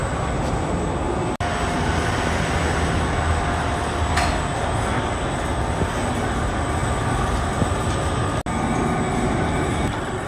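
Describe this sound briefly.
Overhead crane hoisting a large log on wire-rope slings.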